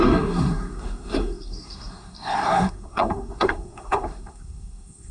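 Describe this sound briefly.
Metal fittings and hand tools clanking as fuel lines are refitted in an excavator's engine bay.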